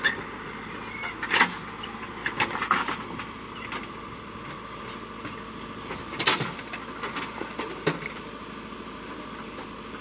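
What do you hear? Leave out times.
JCB backhoe loader's diesel engine running steadily as its excavator bucket digs through rocky soil.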